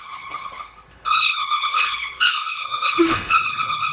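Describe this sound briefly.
A white umbrella cockatoo calling with loud, shrill cries.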